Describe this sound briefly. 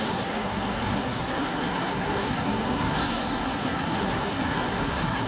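Rake of passenger coaches rolling past on the rails: a steady rumble of wheels on track.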